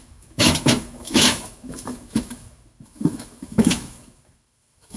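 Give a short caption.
Petrobond sand mold being knocked out of its wooden flask into a galvanized steel tub: sand rustling and scraping in stops and starts, with irregular sharp knocks and clinks against the tub and the cast aluminum bell.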